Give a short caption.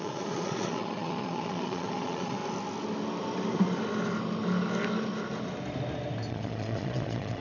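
Belt-driven wood lathe running while a hand-held turning tool cuts and scrapes the face of a segmented wooden bowl blank.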